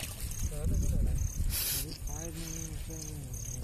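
Insects chirping steadily at night, about two to three short high chirps a second, under a low voice and the splash and rustle of a wet fishing net being hauled into a boat, with a short hissing splash just before the middle.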